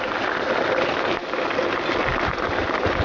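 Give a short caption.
Mountain bike tyres rolling over a loose gravel track: a steady crunching and crackling of stones, with small knocks as the bike jolts over the surface.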